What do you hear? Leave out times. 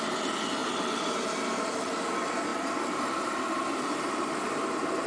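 Babington waste-oil burner rig running steadily, its small electric air compressor supplying the atomising air, heard as a constant mechanical hum with a steady whine.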